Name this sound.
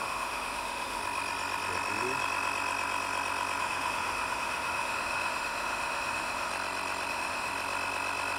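air compressor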